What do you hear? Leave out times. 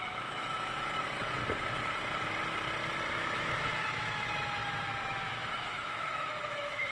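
Sodi go-kart's 390cc four-stroke engine heard from on board, its pitch rising and falling over and over as it accelerates and lifts through the corners.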